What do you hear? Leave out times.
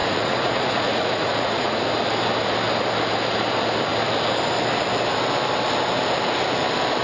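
Bixler 3 foam RC plane in flight, heard from its onboard camera: steady wind rush over the camera mixed with the drone of its electric pusher motor and propeller.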